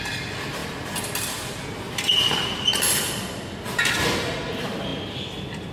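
Steel sparring swords and bucklers clashing in a sword-and-buckler bout: a handful of sharp metallic strikes, a couple of them ringing briefly, echoing in a large hall.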